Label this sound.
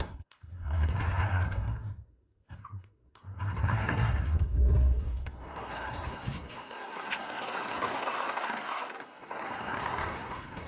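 toy RC car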